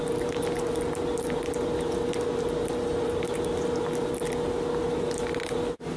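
Soft scattered clicks and smacks from a sleeping newborn puppy's mouth, coming thicker just before the end, over a steady low hum. The sound breaks off for an instant near the end.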